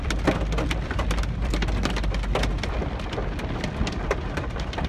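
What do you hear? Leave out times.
Hail and heavy rain pelting a car's roof and windshield, heard from inside the cabin: dense sharp ticks of hailstones over a steady rush of rain and a low rumble from the car.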